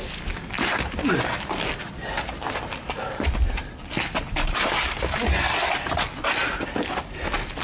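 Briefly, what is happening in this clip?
Bare-knuckle boxing at close range: irregular sharp smacks and thuds of punches and blocks, mixed with feet scuffing on the ground.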